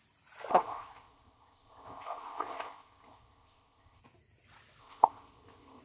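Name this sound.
water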